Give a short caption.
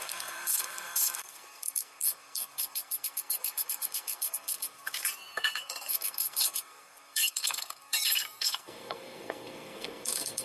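Hand tools working on an old Makita 1800 electric planer as it is taken apart: a string of sharp metallic clicks, clinks and scrapes of pliers and a screwdriver on screws and the metal housing.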